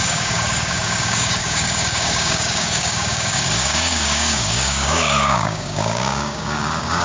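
Motorcycle engine running steadily, then revved up and down a few times from about four seconds in before settling back.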